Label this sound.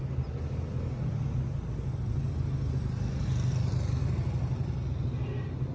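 traffic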